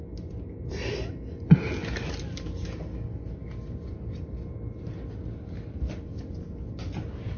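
Trading cards and a booster pack being handled: scattered rustling, with a sharp tap about one and a half seconds in.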